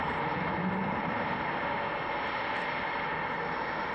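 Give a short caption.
Jet engines of several Blue Angels F/A-18 Super Hornets running at taxi power: a steady, loud rush with a high, even turbine whine over it.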